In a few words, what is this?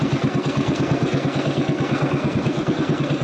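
boat engine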